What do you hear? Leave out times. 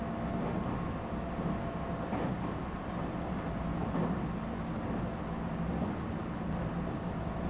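JR electric commuter train running along the line, heard from inside the carriage: a steady rumble of wheels on rails with a steady hum.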